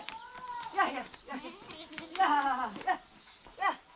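Goat bleating several times in a row, each call wavering in pitch, the loudest about two and a half seconds in.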